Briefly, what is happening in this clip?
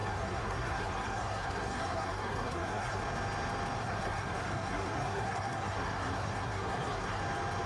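A train running through a long railway tunnel: a steady, loud rumble of the running train, with a couple of steady whining tones on top.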